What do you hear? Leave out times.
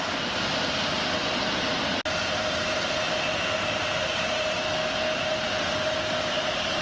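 Car wash air-dryer blowers running with a steady, loud roar and a constant whine.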